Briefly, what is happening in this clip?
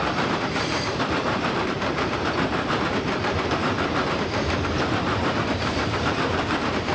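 Loaded coal hopper cars rolling past, their steel wheels clattering steadily over the rail joints. Short high squeals come and go now and then.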